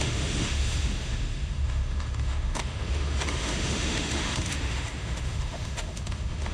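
Steady low rumble of wind on the microphone, with a few light clicks of handling and one sharper click about four seconds in.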